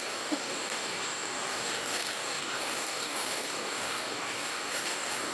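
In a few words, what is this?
insects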